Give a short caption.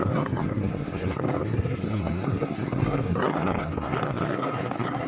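Motorcycle riding along at road speed: its engine running steadily under heavy wind noise on the microphone.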